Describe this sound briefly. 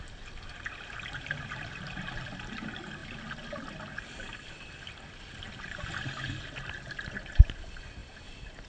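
Muffled underwater sound of a swimming pool heard through a camera housing: water moving.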